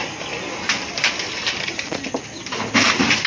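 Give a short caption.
Scattered knocks, clatters and handling noise as corrugated iron roofing sheets are carried by hand, with footsteps.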